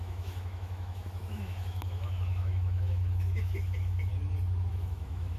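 Inside a train coach: a steady low rumble of the train running, with faint voices of other passengers and a single sharp click about two seconds in.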